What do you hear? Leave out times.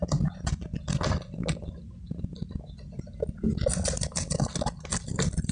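Guinea pigs chewing crisp lettuce leaves: a fast, continuous run of small crunching bites.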